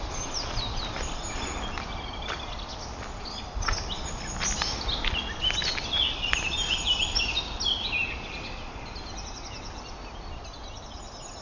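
Several small songbirds singing and chirping, with thin high notes sliding downward that repeat every second or two, over a steady low outdoor rumble and soft footsteps on a path.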